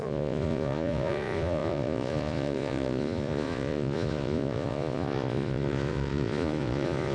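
Sport motorcycle engine revving up and down again and again, its pitch rising and falling every second or so as the rider works the throttle through a wheelie.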